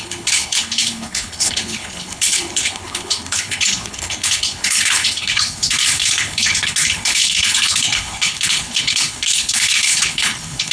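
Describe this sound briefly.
Mustard seeds crackling and popping in hot oil in a steel kadai, a rapid irregular crackle.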